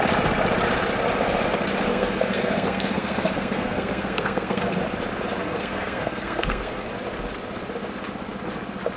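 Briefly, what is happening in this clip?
Small utility cart's motor running as it drives slowly over gravel, with a walking horse's hooves crunching and clopping on the gravel alongside.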